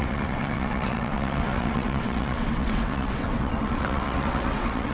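Steady low background rumble with a constant hum, and a couple of faint ticks about three and four seconds in.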